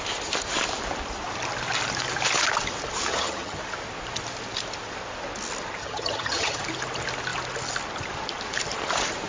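Shallow trout stream flowing steadily around a wading angler, with a sharp click about half a second in and several short swishing noises scattered through.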